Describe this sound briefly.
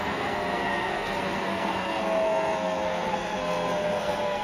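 Keihan 3000 series electric train heard from inside the car. The Toyo Denki IGBT-VVVF inverter gives a steady whine.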